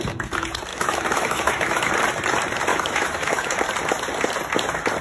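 A small crowd applauding: many hands clapping together in a steady patter, starting just after the beginning.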